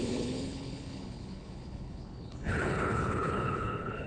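A man breathing deeply and audibly while holding a forward-fold stretch: a breath that fades away over the first second and a half, then a louder, longer breath starting a little under three seconds in.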